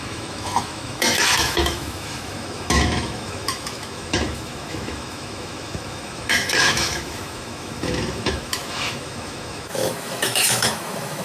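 A serving spoon scoops cooked pulao rice out of a stainless-steel pot, scraping and clinking against the pot and a glass serving bowl in irregular bursts, about eight in all.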